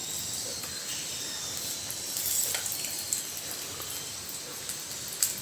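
Hot oil with chilli powder sizzling in a steel kadai as whole boiled eggs are added one at a time, with a few sharp pops or clicks, about two seconds in and again near the end.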